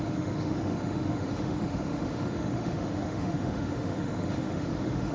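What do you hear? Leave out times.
Electric S-Bahn commuter train running at steady speed, heard from inside the driver's cab: an even rumble with a steady hum and occasional faint ticks.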